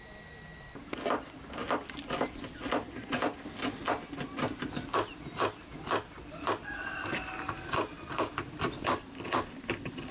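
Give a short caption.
Knife chopping walnut kernels on a wooden cutting board.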